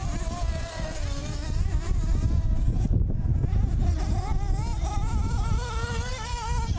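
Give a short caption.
Radio-controlled off-road cars' small internal-combustion engines racing: a high buzzing whine that keeps rising and falling in pitch as they throttle up and back off around the track, over a steady low rumble.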